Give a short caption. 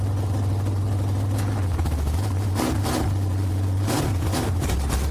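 Dirt-track race car engine idling loudly, heard from inside the cockpit, its note rising and falling a few times with scattered knocks and clatters.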